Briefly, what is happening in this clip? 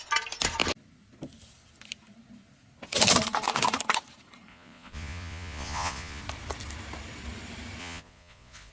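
A series of cracks and crunches as objects are crushed under a car's tyres. Between them comes a low rumble of the tyre rolling over pavement.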